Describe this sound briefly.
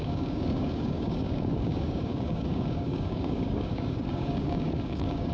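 Wind rushing over a camera mounted on a road bicycle riding at speed, with steady road and tyre noise underneath.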